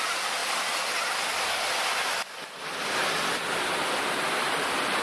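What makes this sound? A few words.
rushing water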